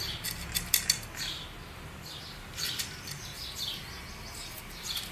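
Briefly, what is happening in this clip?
A cat crunching dry kibble, irregular sharp crunches and clicks from its chewing.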